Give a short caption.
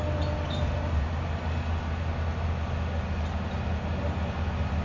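Wright Scania Solar single-decker bus heard from inside the passenger saloon on the move: a steady low engine drone with road noise.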